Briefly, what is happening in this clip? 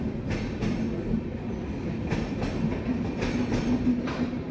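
Express passenger train running through a station close by without stopping.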